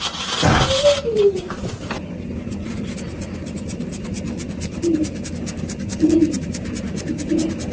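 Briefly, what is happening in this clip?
Hands working paratha dough on a floured tray.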